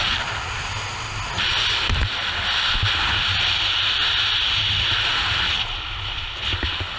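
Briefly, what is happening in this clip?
Wind rushing over a skier's body-mounted camera microphone, with a low rumble under a steady hiss of skis sliding through snow that swells and eases in long stretches.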